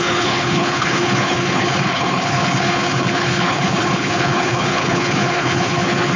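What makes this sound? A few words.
hydraulic lift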